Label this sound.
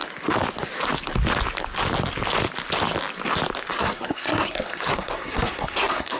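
footsteps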